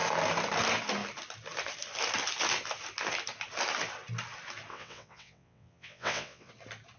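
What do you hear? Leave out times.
Scissors cutting and hands tearing open a kraft-paper mailer, with loud crackling and crinkling of the stiff paper and its honeycomb paper wrap.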